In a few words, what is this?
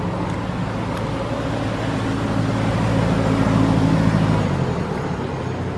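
vehicle engine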